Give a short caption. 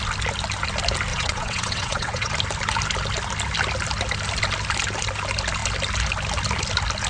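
Water trickling and splashing steadily into a garden koi pond, with a steady low hum underneath.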